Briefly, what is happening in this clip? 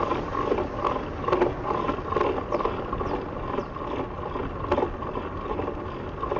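Steady street noise from a Citi Bike riding through city traffic: road and tyre rumble with the hum of passing vehicles and a light rattle.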